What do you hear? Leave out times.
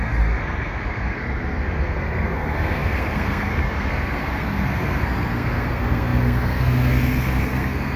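Steady road traffic noise, a continuous roar of passing vehicles.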